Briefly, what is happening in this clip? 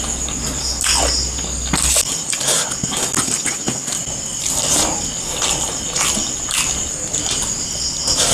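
Close-up mukbang eating sounds: wet chewing, lip smacks and mouth clicks as handfuls of rice and chicken curry are eaten by hand, in irregular bursts.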